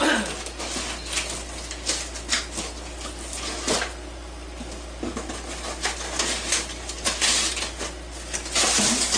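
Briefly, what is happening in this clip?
A cardboard box being opened and its contents handled: scattered rustles, scrapes and light knocks of cardboard and packing.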